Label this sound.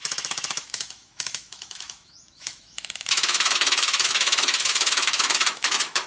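airsoft gun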